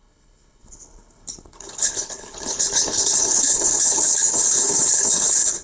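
Hand-cranked sewing machine running, a rapid metallic clatter of needle and mechanism as the wheel is turned. It starts about one and a half seconds in and stops suddenly near the end.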